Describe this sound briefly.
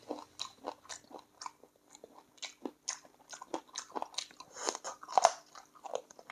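Close-up eating of spicy chicken feet in gravy: a run of short crunches and chewing as skin, cartilage and small bones are bitten.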